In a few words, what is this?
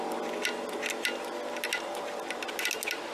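wrench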